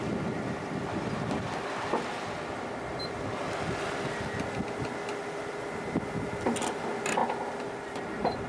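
Water rushing and foaming along the hull of a yacht under way, over a steady mechanical hum. A few light clicks and knocks come in the second half.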